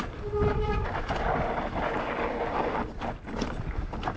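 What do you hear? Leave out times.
Mountain bike riding fast down a rough trail.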